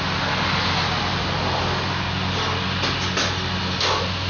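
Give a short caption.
Barbell loaded with iron plates knocking and clanking against a steel squat rack as a lifter grips it and lifts it out onto his back.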